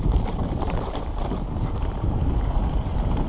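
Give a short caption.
Wind buffeting the microphone of a handlebar camera on a moving bicycle, over the low rumble of the bike rolling along a rough dirt road.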